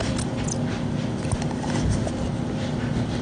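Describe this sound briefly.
White glue being squeezed from a bottle into a bowl for slime, heard as faint scattered clicks and soft squelches over a low steady hum.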